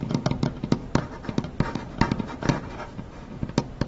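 Fingernails and fingertips tapping and scratching on a wooden tabletop: quick, irregular taps from both hands mixed with short scratching strokes.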